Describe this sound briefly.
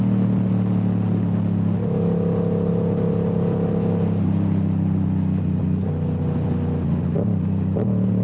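Yamaha R7's parallel-twin engine through a Toce full-system exhaust, heard on the move. It holds steady engine speeds, with several falling glides as the revs drop off.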